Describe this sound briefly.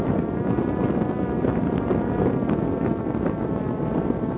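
Parrot Disco fixed-wing drone's electric motor and propeller, heard from a camera on the airframe.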